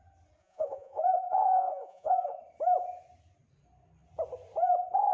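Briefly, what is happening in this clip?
Spotted dove (tekukur) cooing.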